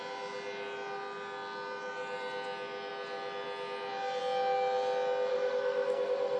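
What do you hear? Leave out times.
Several outdoor warning sirens sounding a steady tone together across the city, their pitches overlapping and the sound swelling and fading in waves.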